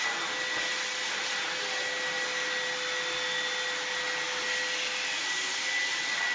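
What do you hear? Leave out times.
Canister vacuum cleaner running steadily, its motor giving a constant whine over the rush of air as the hose works along a hardwood floor.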